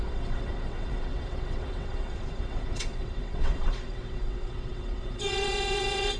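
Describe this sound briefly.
Y-train diesel railcar running, heard from the driver's cab as a steady low rumble with a few sharp clicks.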